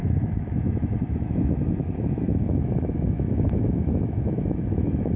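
Steady low rumble of car-cabin noise, with one faint click a little over halfway through.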